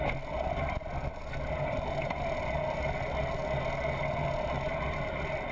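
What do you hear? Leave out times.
Motorcycle engine running at low speed with a steady, pulsing low throb as the bike rolls up to a garage and stops.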